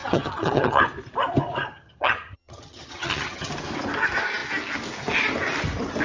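Small dog sounds and scuffling, broken by a brief drop-out about two and a half seconds in; after it, a small dog scratching and clawing at a cardboard box.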